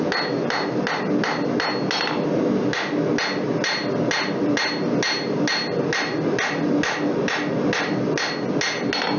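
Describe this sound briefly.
Hand hammer striking a red-hot steel bar, a rail spring clip being forged into a sword blade, on an anvil: a steady, fast rhythm of hammer blows with little pause, over a steady low hum.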